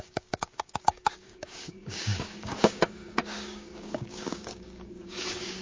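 A man gulping a drink from a metal can, with quick clicking swallows in the first second or so. Then two heavy, breathy gasps as he catches his breath. A low steady hum comes in early on and carries on under the breathing.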